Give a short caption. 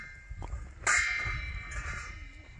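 Metal spatula striking and scraping a round iron griddle over a wood fire: a run of ringing metallic clanks.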